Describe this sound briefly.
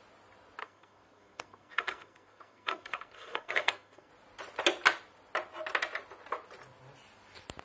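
Scattered clicks, taps and knocks from the plastic base and parts of a tabletop rice grinder being handled and shifted.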